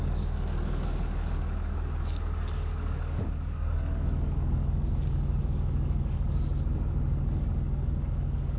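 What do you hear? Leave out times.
Tow truck's engine running steadily, a loud, even low drone, with a few light clicks and rattles over it.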